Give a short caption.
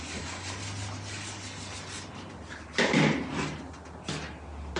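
Paint jars and lids being handled: a few short knocks and clatters.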